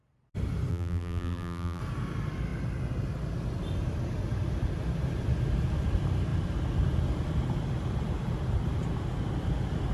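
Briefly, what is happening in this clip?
Steady rush of wind and traffic noise from a car moving through city traffic.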